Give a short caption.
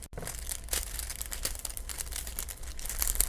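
Small plastic bags of diamond painting drills crinkling and rustling irregularly as they are handled and sorted by hand.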